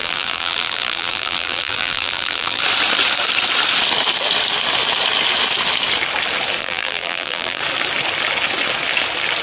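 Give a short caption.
Pork, mushrooms and vegetables sizzling in a clay pan.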